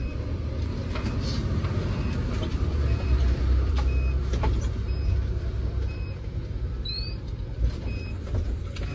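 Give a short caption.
Fire engine heard from inside its cab while driving: a steady heavy low engine and road rumble with scattered knocks and rattles.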